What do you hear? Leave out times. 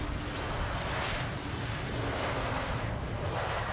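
Jet airliner engine roar, a steady rushing noise that swells a little now and then, with wind buffeting the microphone.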